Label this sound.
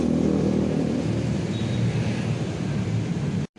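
motorcycle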